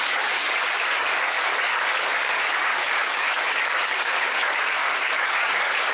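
Audience of schoolchildren applauding, the clapping starting suddenly and holding steady.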